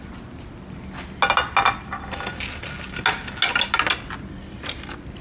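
A ceramic plate and kitchen utensils clinking and knocking on a counter as a plate is set down and a taco shell is laid on it: a couple of sharp knocks about one and a half seconds in and a quick run of clinks around three and a half seconds in.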